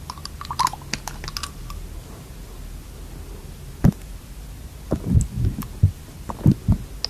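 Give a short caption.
Close-miked handling of a small glass dropper bottle: irregular clicks, taps and low thumps as the cap is worked and the glass dropper is drawn out.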